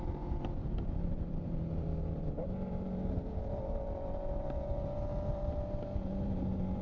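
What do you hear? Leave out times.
Honda CB650R's inline-four engine running at cruising speed from the rider's seat.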